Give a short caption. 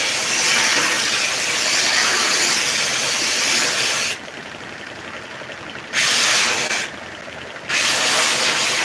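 Homemade belt sander sanding small pieces of wood: a loud, steady hiss of wood on the abrasive belt.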